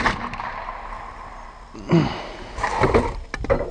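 Handgun shots fired from inside a pickup truck's cab through the open window. A quick string of shots comes at the start and another few about three seconds in, each with a reverberant tail.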